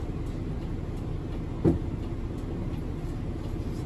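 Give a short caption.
Hiroden city bus under way, heard from inside the cabin: a steady low rumble of engine and road noise.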